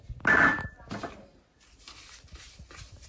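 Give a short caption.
Small glass spice bowls knocking and clinking during handling: one sharp knock.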